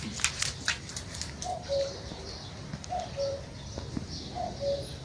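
Common cuckoo calling its two-note "cu-ckoo", the second note lower, faint and repeated three times about a second and a half apart.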